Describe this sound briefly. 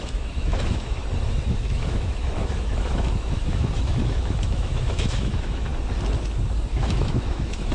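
Wind buffeting the camera microphone of a mountain bike riding fast down a dirt trail, with scattered knocks and rattles from the bike and tyres over the bumpy ground.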